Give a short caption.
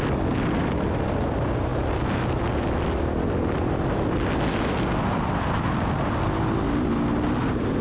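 Motocross bike engine running hard without a break, its pitch climbing and dropping again and again as the throttle opens and closes and the gears change.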